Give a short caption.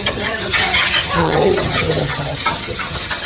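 Food sizzling on a hot hibachi griddle while a spatula is worked through it, with repeated short scrapes and clacks against the cooking surface.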